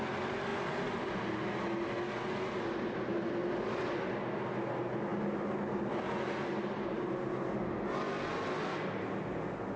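Dodge Charger 392 Scat Pack's 6.4-litre HEMI V8 running steadily at highway speed, heard from inside the cabin while driving through a road tunnel.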